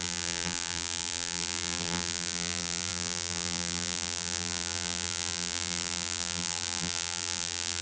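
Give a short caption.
Makchang (grilled intestines) sizzling steadily in a hot pan, with a few faint clicks.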